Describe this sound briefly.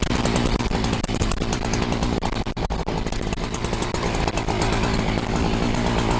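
Two-stroke chainsaw idling.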